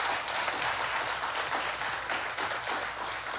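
Audience applauding, many hands clapping, the applause thinning out near the end.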